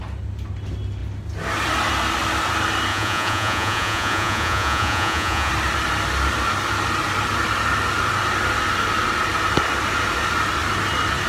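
Hand-held hair dryer switched on about one and a half seconds in and running steadily with an even blowing noise and a faint motor whine.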